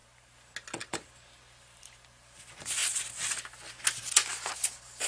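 Sheets of paper rustling and crackling as they are handled and shuffled on a desk, after a few light clicks about half a second in; the rustling starts about two and a half seconds in and comes in irregular bursts.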